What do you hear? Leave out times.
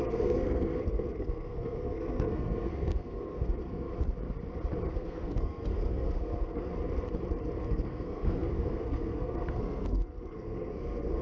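Steady wind buffeting and road rumble on an action camera travelling at racing speed, with a few faint ticks scattered through.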